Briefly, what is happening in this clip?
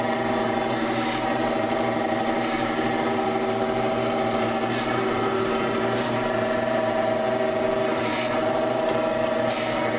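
1935 Gallmeyer & Livingston No. 35 surface grinder grinding the steel face of an anvil.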